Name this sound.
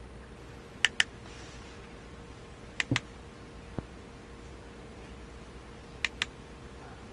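computer mouse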